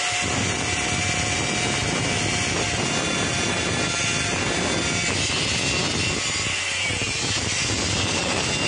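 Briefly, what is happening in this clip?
Angle grinder with a thin cutting disc cutting through car spring steel, a loud steady grinding whine.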